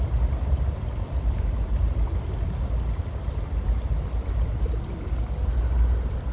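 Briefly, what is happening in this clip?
A small stream running steadily, with a low, uneven rumble underneath.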